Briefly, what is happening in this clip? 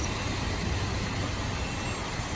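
Steady low rumble of motor vehicles: engines running and road traffic, with no distinct events.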